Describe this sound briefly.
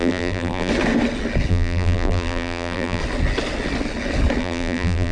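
Scott Spark RC mountain bike ridden over dry, dusty singletrack: continuous tyre noise on dirt with the bike rattling over rough ground and scattered clicks, and wind rumbling on the microphone.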